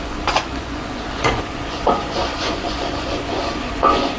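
A spatula scraping and knocking against a wok a few times as gemblong (fried glutinous-rice cakes) are turned in thickened brown-sugar syrup, over a steady hiss of the simmering syrup.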